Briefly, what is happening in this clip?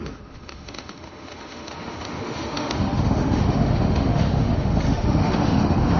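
Ground fountain firework spraying sparks with a steady rushing hiss, set off by a remote electric igniter.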